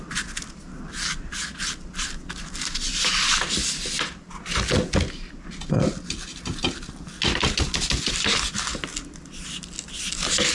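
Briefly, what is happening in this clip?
Stiff bristle paintbrush scratching in quick strokes over a rough, textured surface while paint is dry-brushed on, with short swishes as the brush is reloaded from a plastic plate. The strokes come in bursts of several at a time, with pauses between.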